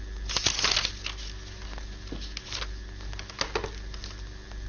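A few short paper rustles, the loudest about a second in and smaller ones around three and four seconds, over a faint steady hum.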